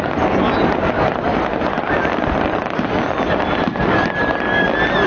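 Fireworks display: a dense, unbroken barrage of aerial shells bursting and crackling, many reports overlapping, as in a finale-style volley.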